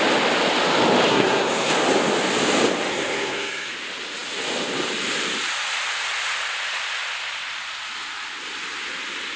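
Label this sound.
sea waves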